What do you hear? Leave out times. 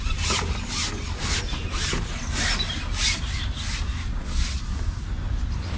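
Carbon fishing pole being shipped out hand over hand.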